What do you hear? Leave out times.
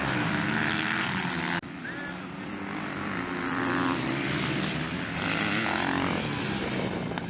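Several motocross bike engines racing, their pitch repeatedly climbing and dropping as the riders accelerate and shift.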